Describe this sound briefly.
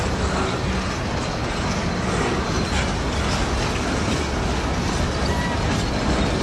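Freight train's boxcars and gondolas rolling past: a steady rumble of steel wheels on rail.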